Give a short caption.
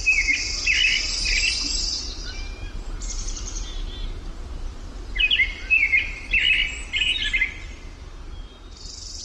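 Small birds calling: groups of short chirps and rapid high trills, with a few quiet gaps between them.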